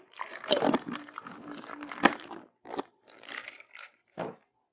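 Close-miked eating sounds: chewing and wet mouth noises in quick, irregular bursts, with a sharp click a little after two seconds and a few more near the end.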